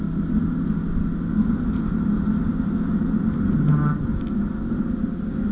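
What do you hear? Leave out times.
BMW E36 318is four-cylinder engine heard from inside the cabin while being driven hard on track, its revs climbing and falling with acceleration, lifts and gear changes over tyre and road noise.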